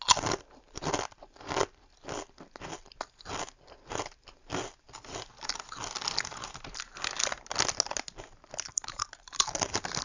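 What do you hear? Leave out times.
Crunchy Samyang Jjanggu churro snack pieces being bitten and chewed with the mouth close to the microphone.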